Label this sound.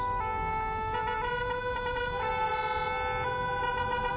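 ambulance siren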